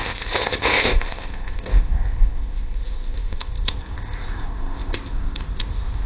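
Plastic wrapper crinkling and tearing as a small fidget toy is unwrapped, dense for about the first second, followed by scattered light clicks and taps as the plastic toy is handled.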